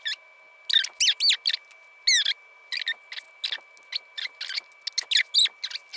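Short, high-pitched plastic squeaks in quick irregular clusters, from a small plastic Super Mario mini pinball toy being handled and its plastic parts rubbed.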